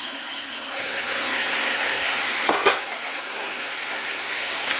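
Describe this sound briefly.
Chopped tomatoes sizzling in hot mustard oil in an aluminium kadai.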